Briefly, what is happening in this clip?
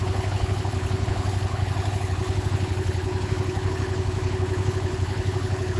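Yamaha YZF-R7's 689 cc parallel-twin engine idling steadily.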